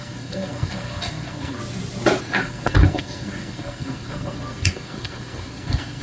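Hard plastic toy airplane being handled and turned over, giving scattered clicks and knocks, with the loudest knock about two and a half seconds in.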